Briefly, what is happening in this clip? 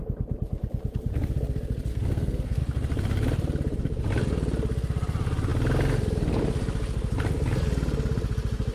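Royal Enfield Classic 350's single-cylinder engine running while the motorcycle is ridden, mixed with wind noise on the microphone.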